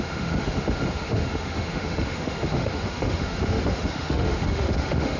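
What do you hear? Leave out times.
Cabin noise of an Ashok Leyland AC sleeper bus running at highway speed: a steady low rumble of engine and road, with frequent rattles and knocks from the body.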